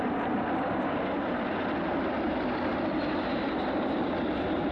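Steady, loud jet noise from a formation of Aero L-39 Albatros jet trainers, each powered by a single turbofan, flying together overhead.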